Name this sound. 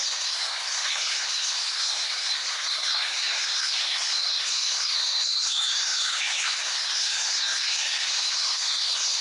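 birds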